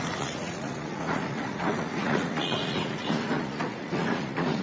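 Passenger train rolling across a steel rail bridge, its wheels clattering over the rail joints in an irregular run of clacks.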